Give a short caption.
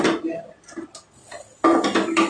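Wooden spatula stirring and scraping grated carrot frying in ghee in a nonstick pan.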